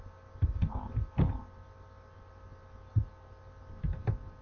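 Keystrokes on a computer keyboard, heard as about half a dozen dull thumps at uneven spacing, over a steady electrical hum.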